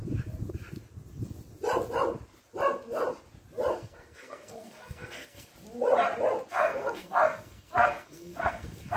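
Dog barking in short repeated barks: a handful about one and a half to three and a half seconds in, then a quicker run of about six from about five and a half seconds in to the end.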